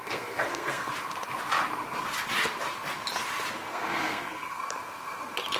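Cats pawing and biting at a thin trickle of tap water in a ceramic bathroom basin: faint irregular taps, scrapes and small splashes, the loudest about one and a half seconds in, over a faint steady hum.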